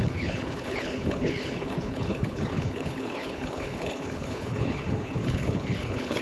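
Wind buffeting the microphone during a mountain-bike ride, with birds chirping briefly now and then.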